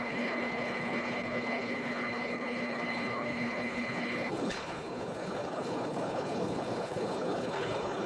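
Steady loud industrial machinery noise with a constant high whine and a lower hum, which cuts off abruptly a little over halfway through, leaving a steady rushing noise.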